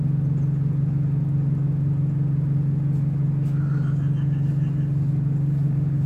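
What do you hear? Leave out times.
Bus engine and drivetrain droning steadily inside the passenger saloon as the bus travels, a constant low hum with no change in pitch.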